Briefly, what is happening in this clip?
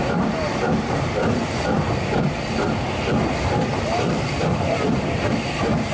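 Schools-class three-cylinder steam locomotive No. 925 Cheltenham pulling away with its train.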